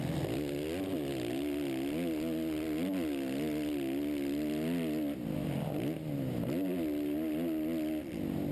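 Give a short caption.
Motocross bike engine heard from on board at racing speed, its revs rising and falling continually as the rider works the throttle and shifts through the gears, with a few brief dips where the throttle shuts off.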